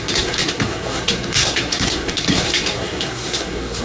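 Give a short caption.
Dry paintbrush scratching and dabbing against a rough, textured acrylic canvas.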